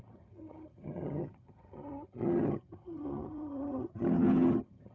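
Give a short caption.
Sandhill cranes calling.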